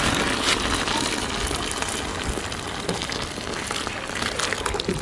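Plant-dye liquid streaming out of a lifted cloth bag and splashing into a pot of dye bath, a steady patter and splash. The stream thins near the end.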